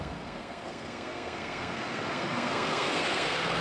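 A bus passing close by: a rushing noise that swells steadily and peaks near the end.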